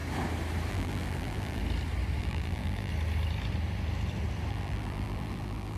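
A fishing boat's Mercedes diesel engine running steadily as a low drone, with surf washing around the beached hull.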